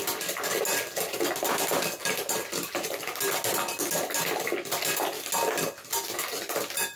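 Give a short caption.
Wire whisk beating eggs and sugar in a glass bowl.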